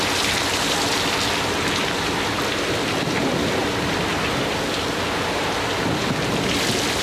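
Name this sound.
rain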